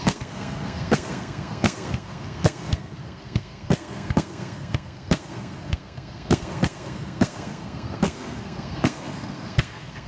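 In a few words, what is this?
fireworks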